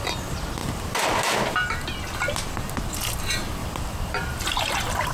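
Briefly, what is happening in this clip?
Wood fire in a small brazier hissing and crackling, with scattered sharp pops; the firewood is damp and water is seeping out of it as it burns.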